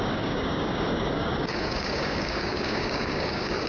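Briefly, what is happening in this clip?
Heavy rain falling steadily, drumming on corrugated metal roofs and streaming off the roof edges.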